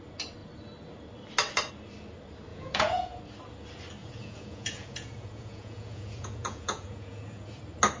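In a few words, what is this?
cutlery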